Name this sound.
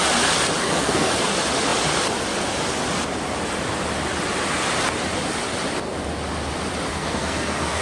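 waves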